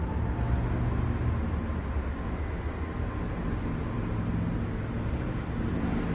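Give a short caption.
Residential room tone.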